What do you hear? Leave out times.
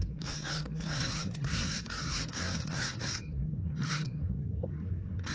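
Spinning reel being cranked against a heavy fish on the line.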